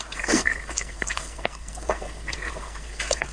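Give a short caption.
Close-miked eating of soft, skin-on pig thigh meat: wet chewing and lip-smacking in irregular bursts, with a few sharp mouth clicks.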